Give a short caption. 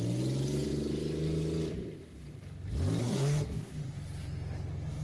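An old sedan's engine revving hard again and again as the car spins donuts in snow.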